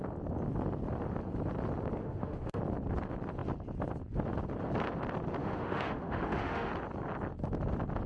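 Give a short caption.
Strong wind buffeting the microphone.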